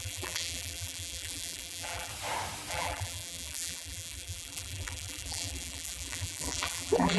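Cumin seeds frying in hot oil in a non-stick pan: a faint, steady sizzle with a few sharp pops.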